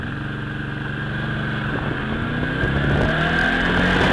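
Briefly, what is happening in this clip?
Arctic Cat Wildcat side-by-side's engine accelerating hard.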